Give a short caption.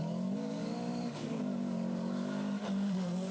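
Opel Manta rally car's four-cylinder engine under hard acceleration on loose gravel.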